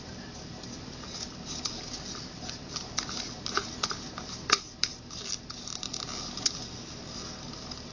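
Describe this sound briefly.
Scattered small clicks, taps and rustles of gloved hands handling a plastic cup of acrylic paint over a canvas.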